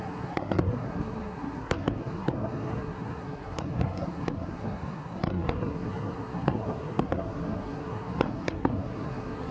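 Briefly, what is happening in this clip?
Aerial firework shells bursting about 2.5 km away over a steady low background rumble.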